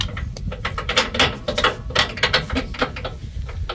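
Quick, irregular metallic clicks and taps as track bar parts are worked by hand into the mount under a pickup truck.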